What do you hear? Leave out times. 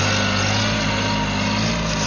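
Kubota 27 hp tractor's diesel engine running steadily at a constant speed.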